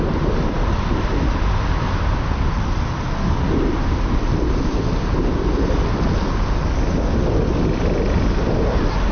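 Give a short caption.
A car driving on wet city streets: steady road noise with tyre hiss and wind buffeting the microphone, over a low rumble.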